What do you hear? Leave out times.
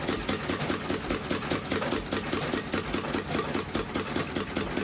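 An old stationary engine running steadily, its exhaust and moving parts beating in a rapid, even rhythm.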